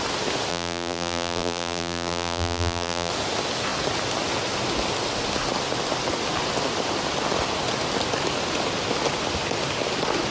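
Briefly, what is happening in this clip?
Rain falling steadily, a dense patter of many small drops.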